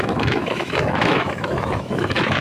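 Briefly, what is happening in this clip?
Wind buffeting the microphone of a phone carried on a moving vehicle: an uneven rushing that swells and falls, over a steady low rumble from the ride.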